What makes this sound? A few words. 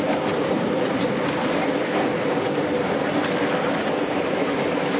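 miniature train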